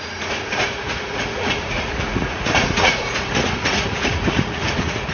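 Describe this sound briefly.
Passenger coaches rolling past at low speed, their wheels clacking over rail joints in pairs over a steady rumble.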